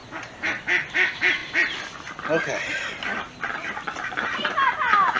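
Domestic ducks quacking: a quick run of calls about half a second in, then more calls later.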